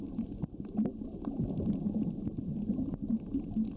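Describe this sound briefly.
Muffled underwater noise recorded by a camera below the surface: a low, uneven rumble of moving water, swelling and fading, with scattered faint clicks.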